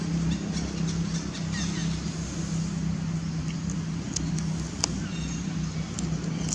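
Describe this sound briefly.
Steady low engine hum, like a motor idling, with a few sharp clicks and faint high chirping over it.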